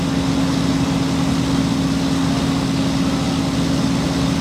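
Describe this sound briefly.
A fire truck's engine running steadily, a constant droning hum with no change in speed.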